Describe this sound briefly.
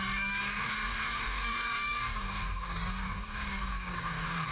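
KZ2 shifter kart's 125cc two-stroke engine running hard at race pace, its pitch rising and falling again and again as it accelerates and slows.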